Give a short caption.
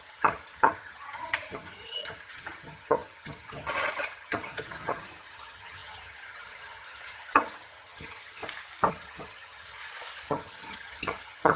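Sliced onions frying in oil in a pan, sizzling with a steady hiss, while a wooden spatula stirs them, knocking and scraping against the pan many times.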